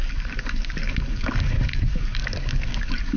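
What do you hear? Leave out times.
Muffled underwater sound picked up through an action camera's waterproof housing: a steady low rumble and sloshing of water as the snorkeler swims, with scattered faint clicks.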